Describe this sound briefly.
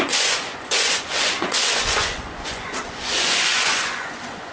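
Uncooked rice grains swishing and rattling in a plastic tray as it is shaken and tossed to winnow out dust and husk.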